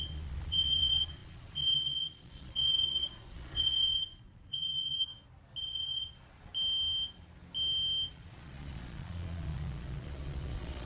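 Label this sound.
alarm buzzer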